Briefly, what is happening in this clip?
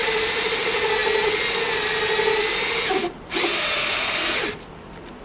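Cordless drill with a 7/8-inch bit running steadily as it bores out a red polyurethane sway bar bushing to enlarge its hole.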